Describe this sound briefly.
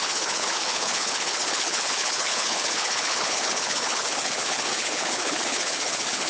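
Steady, loud aircraft engine noise with a hissing character.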